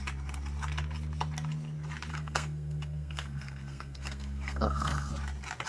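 A small cardboard cosmetics box and the product inside being handled and unpacked by hand, with scattered clicks, taps and crinkles. A steady low hum runs underneath and stops near the end.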